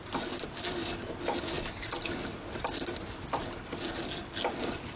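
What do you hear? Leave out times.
Tapping a thread by hand on a mini lathe: the chuck is turned slowly by hand while a 6 mm tap with a spring-loaded chamfer tool cuts into a steel bar.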